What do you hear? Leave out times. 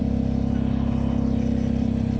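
Kawasaki KFX 700 ATV's V-twin engine running steadily.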